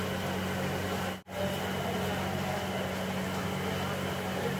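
Steady sizzling and scraping of masala gravy being worked with metal spatulas on a large hot flat iron griddle (tawa), over a steady low kitchen hum. The sound cuts out briefly about one and a half seconds in.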